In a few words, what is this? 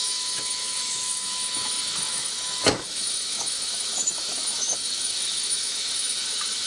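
hiss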